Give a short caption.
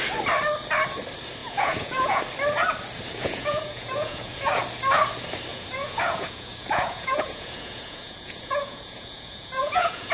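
A pack of hounds, puppies among them, baying and barking while running a rabbit.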